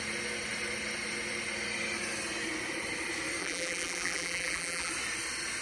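Steady whirring hiss of a running Fadal VMC 4020HT CNC vertical machining center, with a low hum that drops out about two and a half seconds in.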